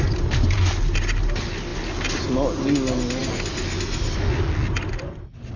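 Wind and road noise on a camera riding on a moving bicycle, a steady low rumble with scattered clicks and rattles, and a brief voice-like sound about two and a half seconds in. The noise drops away suddenly about five and a half seconds in.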